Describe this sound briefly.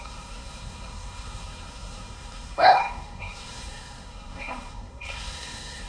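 Blade Inductrix nano quadcopter's ducted motors whining as it flies, the pitch wavering up and down with the throttle.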